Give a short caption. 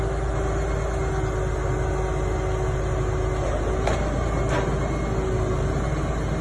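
Engine running steadily to power the hydraulics of a forestry trailer's log-loading crane, with a steady hydraulic whine that wavers briefly as the crane works.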